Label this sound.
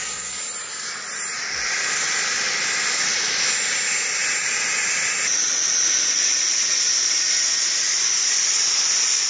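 jet engine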